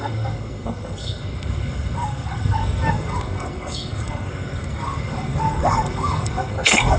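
A young puppy whimpering, with short faint squeaks scattered through the middle, then a sudden louder sound near the end.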